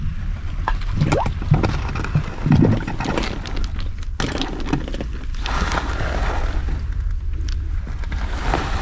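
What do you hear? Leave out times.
Cesspool liquid sloshing and gurgling as a submersible fecal pump is lowered into it on its cord and hose.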